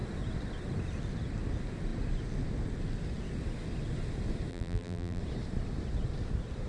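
Wind buffeting the microphone over the wash of breaking surf: a steady, rumbling noise.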